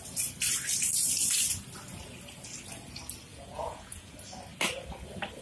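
Water from a garden hose splashing over a wet puppy and a tiled floor, in bursts during the first two seconds and then quieter. A single sharp click about five seconds in.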